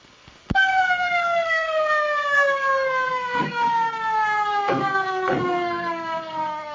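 Police car siren starting abruptly about half a second in and then sliding slowly and steadily lower in pitch, winding down.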